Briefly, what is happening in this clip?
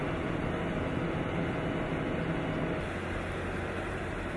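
Strong typhoon wind and rain making a steady noise.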